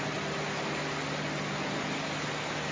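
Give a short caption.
Automatic bottle-printing production line running: a steady mechanical hum over a low drone.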